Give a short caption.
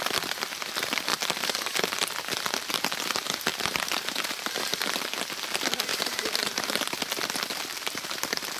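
Rain falling steadily, a dense patter of many small drop hits.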